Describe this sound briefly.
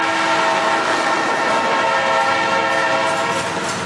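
Loaded freight cars rolling past with a steady rumble and clickety-clack of wheels over the rail. A diesel locomotive horn sounds several notes at once.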